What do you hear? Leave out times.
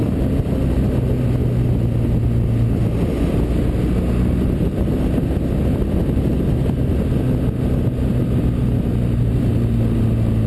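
Motorcycle engine running under heavy wind rush on the helmet microphone.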